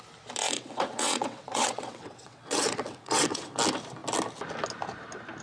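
Small hand ratchet from the Jeep's factory tool kit, fitted with a T30 Torx bit, clicking in short bursts on each back-stroke as it unscrews a trim-panel Torx screw, about one burst every half second.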